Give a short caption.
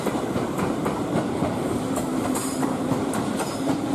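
JR 211 series electric train running slowly past over the station's points, wheels clicking over rail joints and switches and squealing on the curves.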